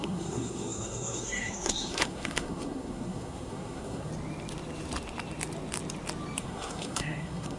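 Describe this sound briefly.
Eastern gray squirrel cracking and chewing bird seed and nuts, a run of small sharp crunches and clicks at irregular intervals.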